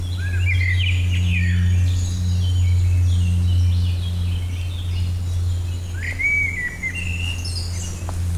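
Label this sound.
songbird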